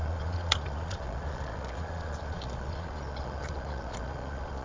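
A person chewing a mouthful of onion pancake close to the microphone, with a few sharp mouth clicks, the loudest about a second in. A steady low hum runs underneath.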